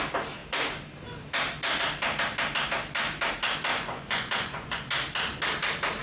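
Chalk striking and scraping on a blackboard as characters are written: a rapid run of sharp taps, about four or five a second, after a few scattered strokes and a short pause about a second in.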